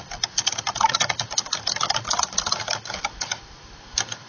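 Typing on a computer keyboard: a fast run of key clicks, a short pause about three seconds in, then a few more keystrokes.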